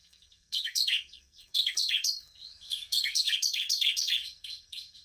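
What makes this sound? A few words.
prinia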